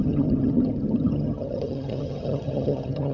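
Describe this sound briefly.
Scuba regulator breathing heard underwater.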